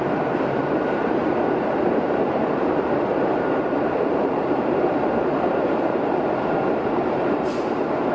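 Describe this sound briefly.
Interior of a Berlin U-Bahn F87 subway car running in the tunnel: a steady, even rumble of wheels on rail and running gear, with a faint whine that drifts slightly lower in pitch.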